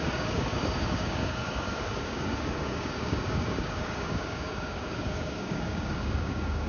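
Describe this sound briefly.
GMC 3500 pickup's engine idling steadily with the hood open, a low rumble with a faint steady whine above it.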